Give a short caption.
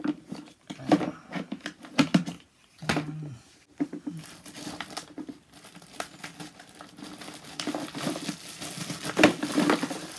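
Clear plastic bag crinkling and rustling as parts are pulled out of a plastic hose reel case, with scattered clicks and knocks of hard plastic being handled.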